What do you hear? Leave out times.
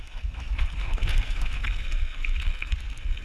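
Orange Five full-suspension mountain bike ridden fast down a loose, rocky slate trail: tyres crunching over stones, with frequent sharp rattles and knocks from the bike over the rough ground and a constant low rumble of wind on the chest-mounted camera's microphone.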